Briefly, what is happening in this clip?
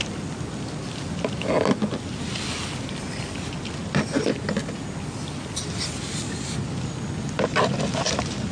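Flint knives set down on a stiff sheet of dried deer rawhide.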